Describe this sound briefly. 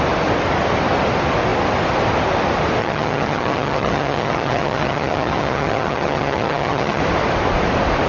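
Rocky stream rushing over small cascades and rapids: a steady, even rush of water with no breaks or changes.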